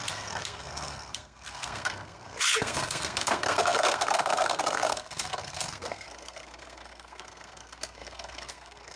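Two plastic Beyblade Burst Surge spinning tops, Super Hyperion and Kolossal Helios, whirring and scraping around a plastic stadium. A second top is launched about two and a half seconds in, followed by a couple of seconds of loud rattling and clashing. It settles into a quieter whir with occasional clicks.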